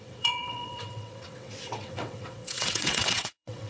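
A paintbrush clinks once against a glass rinse-water jar with a short ring, as the brush is washed. Near the end there is a rustling rub as the brush is dried off, and it stops abruptly.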